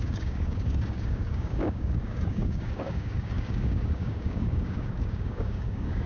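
Wind buffeting a bike-mounted camera's microphone as a mountain bike rolls fast down a dirt trail, a heavy steady rumble over the tyre noise, with a few light knocks and rattles from the bike on the rough ground.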